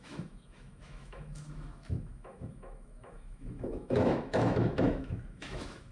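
Knocks and clunks of metal hardware against a car's trunk lid as a rear wing spoiler is fitted and its bolts are started. There is a louder cluster of clunks about halfway through and a short rustling hiss near the end.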